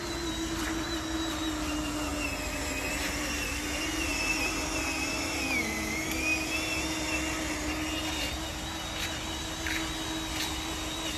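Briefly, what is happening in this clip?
Small electric motor and gearbox of a radio-controlled truck whining steadily.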